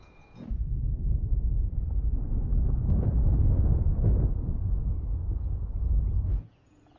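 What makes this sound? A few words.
thunder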